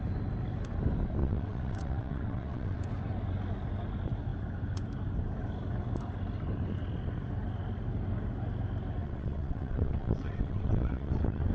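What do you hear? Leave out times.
Steady low drone of a passenger ferry's diesel engine running, with indistinct passenger chatter over it.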